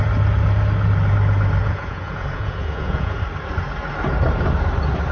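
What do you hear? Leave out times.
Diesel engines of big-rig semi tractors running as they drive slowly past, a low steady engine note that steps up and down in pitch.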